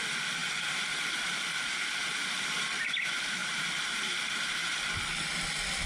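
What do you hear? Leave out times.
Outdoor pond ambience: a steady hiss of spraying fountain water.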